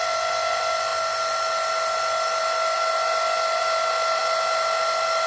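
24-volt linear actuator's electric motor and gearbox running as the rod extends: a steady whine at one even pitch.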